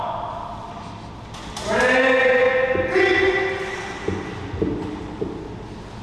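A voice calling out in two long drawn-out tones, followed by a few light knocks.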